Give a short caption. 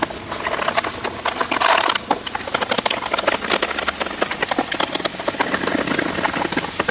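Screwdriver backing screws out of a scooter's plastic floor panel.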